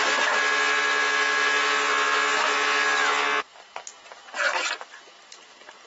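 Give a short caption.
A steady electrical buzzing hum with a few light knocks of the wooden slab being handled.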